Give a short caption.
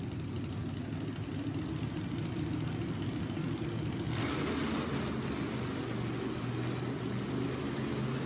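Monster truck engine running.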